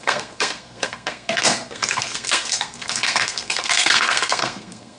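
Clear plastic packaging crinkling and crackling as it is handled, a dense run of sharp crackles that thins out near the end.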